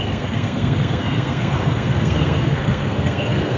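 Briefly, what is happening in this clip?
City street traffic.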